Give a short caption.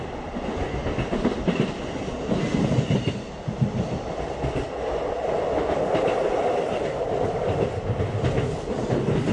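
Electric commuter train running along the line, heard from inside the carriage: a steady rumble of wheels on rail.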